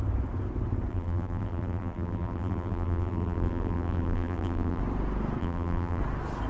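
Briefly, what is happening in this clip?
Steady rushing rumble from riding an electric scooter along a city street, with road and air noise.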